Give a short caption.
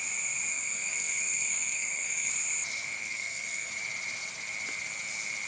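Steady shrill insect chorus in forest, changing pitch a few times. Over it come several sharp wooden knocks and cracks.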